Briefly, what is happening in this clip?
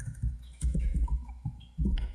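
Typing on a computer keyboard: rapid keystrokes in bursts with a few brief pauses, each stroke carrying a low thud.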